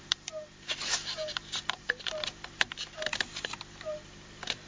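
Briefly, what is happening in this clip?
Frogs calling in the background.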